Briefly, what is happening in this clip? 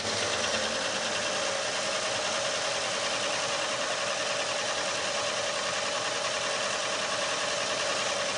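Old Chevy Nova engine idling steadily with the hood open, freshly revived after sitting for years, while its carburetor is adjusted with a screwdriver.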